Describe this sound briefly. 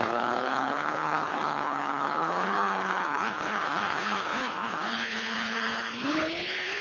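Ported .18 two-stroke nitro engine of an RC buggy running.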